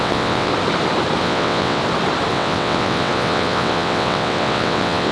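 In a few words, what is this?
stream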